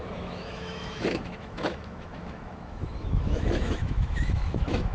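Electric 1/10-scale Traxxas Summit RC truck running on a dirt track: a faint high motor whine and a couple of sharp knocks, then from about three seconds in a loud low rumble with knocks as the truck jumps and lands on the dirt mound.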